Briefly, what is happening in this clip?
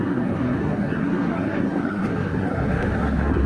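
Steady hum and rumble of motor vehicle engines running, with the engine note shifting now and then.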